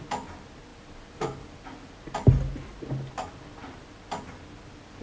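A clock ticking steadily, about once a second. About halfway through there is a single heavier, dull knock as a drinking glass is set down on a cork coaster.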